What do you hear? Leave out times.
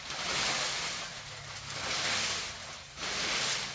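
Dry palm fronds rustling and scraping inside a concrete culvert pipe as they are dragged in and laid down.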